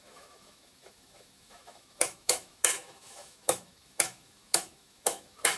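Front-panel rotary selector switches of an Accuphase E-206 integrated amplifier being turned through their positions. After a short quiet start there are about eight sharp detent clicks, roughly two a second. It is a heavy switch with firm pushback at each step.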